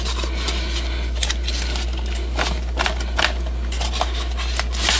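Hands handling a cardboard Blu-ray box and the plastic case inside it: scattered light clicks and taps, with a brief rustling scrape near the end.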